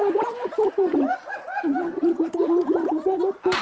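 A woman singing with her face submerged in a water-filled tank, her voice coming out as a bubbling, gargled warble that wavers and breaks off. There is a short, sharp noise near the end.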